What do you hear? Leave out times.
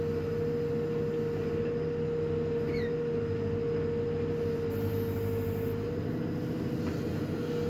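Hidromek HMK 102S backhoe loader running under load from the cab while the backhoe digs, its diesel engine and hydraulics making a steady drone with a constant whine.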